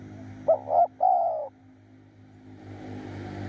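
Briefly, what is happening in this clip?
Spotted doves cooing.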